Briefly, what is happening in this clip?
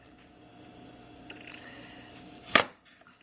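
Kitchen knife slicing a tomato on a plate, the blade clicking sharply against the plate as each cut goes through.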